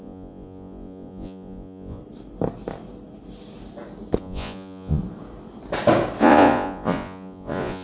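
Handling noise on a phone's microphone: scattered clicks and taps, then rustling scrapes a little past the middle, the loudest of them, and a shorter rustle near the end.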